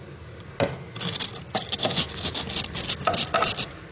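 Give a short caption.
A tool scraping thick, powdery freezer frost.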